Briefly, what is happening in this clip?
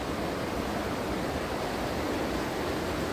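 Mountain stream rushing steadily over rocks and small cascades.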